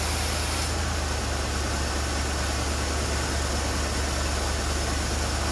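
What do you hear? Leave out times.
Truck engine idling with the air conditioning switched on and running, without the screech it had the day before.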